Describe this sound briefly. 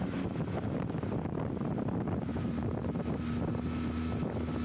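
Benelli TRK 502 X's parallel-twin engine running while riding, its pitch rising and falling several times with the throttle, with wind noise on the microphone.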